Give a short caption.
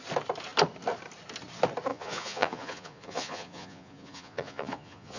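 Plastic cargo-area trim panel of a Jeep Wrangler JKU being handled and pushed back into place.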